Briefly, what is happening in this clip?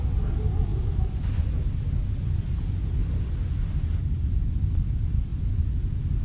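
A steady low rumble.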